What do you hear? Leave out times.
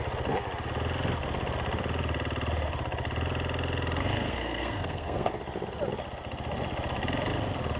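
Dirt bike engine running close-up at low, varying revs while picking along a rough wooded trail.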